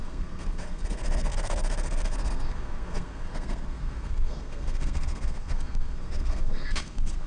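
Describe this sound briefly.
Graphite pencil scratching and scraping on drawing paper in short, irregular strokes, picked up very close by a microphone worn on the drawing wrist, with low rumble and knocks from the hand's movement.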